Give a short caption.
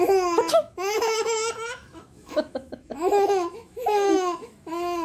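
Baby laughing in repeated high-pitched bursts, about seven of them, with short pauses in between.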